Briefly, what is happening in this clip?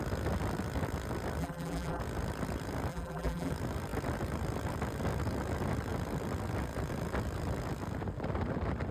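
Regulmoto Grido four-stroke scooter running steadily through an aftermarket Akrapovič-replica straight-through muffler, heard close to the exhaust under the scooter while riding, mixed with road and wind noise.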